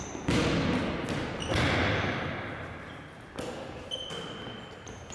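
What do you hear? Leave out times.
Balls being thrown against the wall and backboard and dropping onto the floor of a sports hall.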